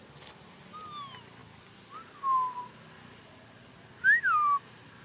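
Three thin whistled animal calls, each gliding up and then down in pitch. They come about half a second in, then midway, with the loudest near the end.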